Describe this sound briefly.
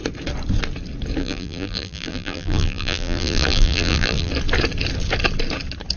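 Close-miked wet chewing and mouth sounds of a person eating, with many small clicks and smacks.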